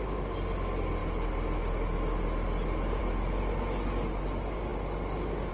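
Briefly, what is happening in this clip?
Heavy truck's diesel engine running steadily as the rig rolls along, with road and chassis noise, heard from the cab.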